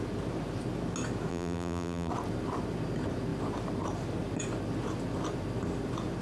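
A metal fork stirring a dry mix of flour and sugar in a ceramic plate, its tines scraping and tapping against the dish in scattered light clicks over a low steady hum.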